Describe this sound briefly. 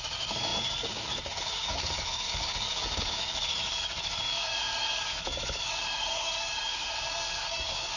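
Ridgid cordless drill spinning a wire cup brush against rusty sheet metal around a fuel pump access cover, scrubbing off flash rust.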